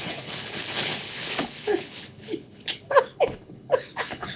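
Rustling and brushing as a large plush toy is handled right at the microphone, followed by a string of short, high whines that each fall in pitch, about eight in three seconds.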